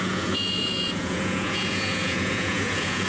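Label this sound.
combine harvester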